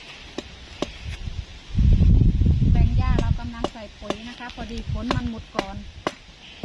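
A wooden club knocking on the top of a sprinkler stake to drive it into the ground. There are a few single knocks at first, then a steady run of sharp knocks about two a second from around the middle, each with a short ring.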